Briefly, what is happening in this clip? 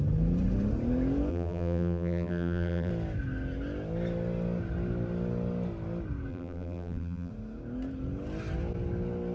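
BMW G80 M3 Competition's twin-turbo inline-six, heard from inside the cabin, pulling hard and revving up and down through a run of bends, its pitch climbing and dropping with throttle and gear changes.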